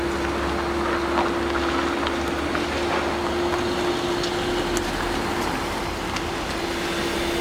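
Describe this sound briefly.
Steady outdoor vehicle noise.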